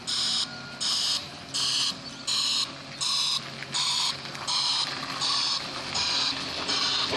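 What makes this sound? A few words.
reversing alarm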